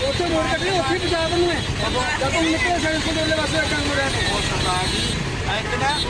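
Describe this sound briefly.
Several people talking heatedly over one another in a street argument, over a steady low rumble of traffic.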